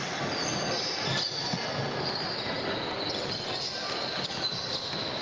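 Basketball bouncing on a hardwood gym floor during play, with a few sharp bounce strokes, over the echoing hubbub of voices in the gym.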